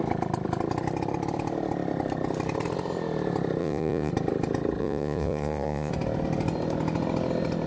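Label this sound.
chainsaw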